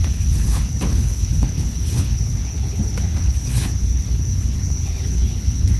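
Steady high-pitched insect trill held throughout, with a few faint snaps and rustles of tomato plants being handled as fruit is picked.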